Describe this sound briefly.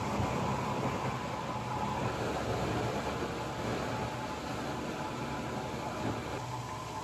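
Plastic bottle crushing machine running, a steady mechanical drone with a constant whine.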